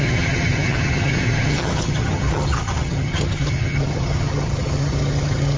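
A motor vehicle engine running steadily, with scattered clicks and knocks.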